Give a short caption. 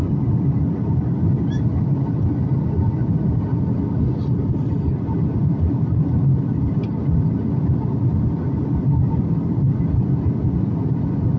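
Steady cabin noise inside a Boeing 737 MAX 9 on descent: the CFM LEAP-1B engines and the airflow past the fuselage make an even, low rush with a faint steady hum above it.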